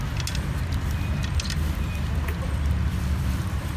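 Cats eating kibble from a metal tray: a few sharp crunches and clicks, the loudest about half a second in, over a steady low rumble.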